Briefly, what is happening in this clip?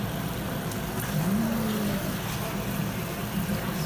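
Sukiyaki beef simmering and sizzling in sauce in an iron sukiyaki pot, over a steady low hum.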